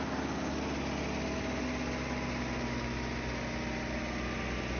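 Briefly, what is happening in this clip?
Allis-Chalmers D19 diesel tractor engine running steadily under heavy load as it drives a PTO dynamometer in a horsepower test.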